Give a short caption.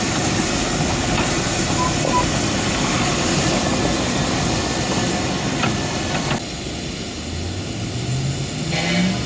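891 mm narrow-gauge steam train passing slowly, steam hissing, with a steady run of clicks and clanks from its wheels and carriages.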